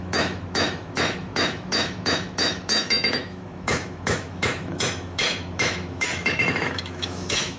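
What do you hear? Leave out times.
Hammer blows on hot lawnmower-blade steel over an anvil, forging the kukri blade.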